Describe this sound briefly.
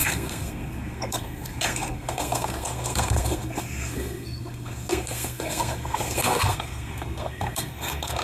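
Plastic clicks and knocks of a toy coin bank being handled, with crocodile-clip test leads being clipped onto its battery contacts and buttons pressed on a bench power supply, over a steady low hum.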